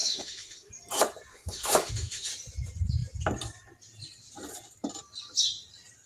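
Chef's knife chopping through root pieces onto a thick round wooden chopping block: about five separate knocks, roughly a second apart. Small birds chirp between the strokes.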